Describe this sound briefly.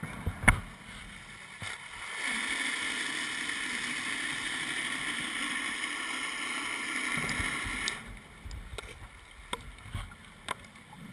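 Scuba diver breathing through a regulator underwater: long, even inhalations alternating with bursts of exhaled bubbles that gurgle and knock past the camera.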